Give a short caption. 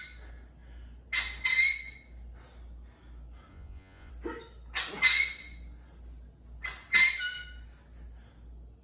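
A man's sharp, hissing exhalations, one with each rep of barbell curls, some with a whistling squeak in them.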